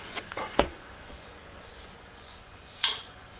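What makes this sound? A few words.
tools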